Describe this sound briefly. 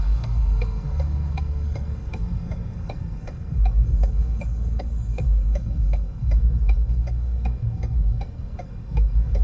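Car road noise while driving.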